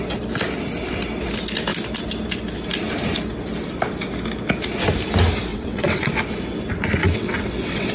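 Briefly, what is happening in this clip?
Trading cards in rigid plastic top-loaders being handled and set down on a table: scattered light clicks and taps with soft sliding between them.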